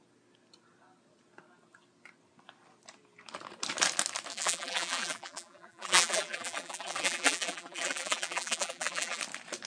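Crinkling of a foil chip bag of Flamin' Hot Cheetos as a hand handles and rummages in it, starting about three and a half seconds in and going on in loud spells. Before that there are only faint chewing clicks.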